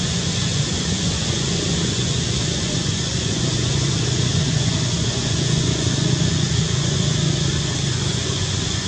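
Steady outdoor background noise: a low, even rumble with a steady high hiss above it, unbroken throughout.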